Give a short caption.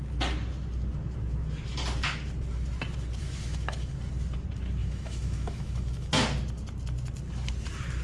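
A few scattered knocks and taps from brush and tool handling while resin is brushed into fiberglass chopped strand mat.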